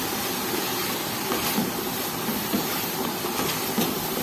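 Wooden spoon stirring shredded chicken in a stainless steel pot over a steady hiss of cooking, with a few faint knocks of the spoon against the pot.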